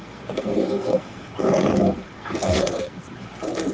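Utility knife drawn along a metal ruler, scoring through a sheet of wood veneer in four scraping strokes about a second apart, the second the loudest.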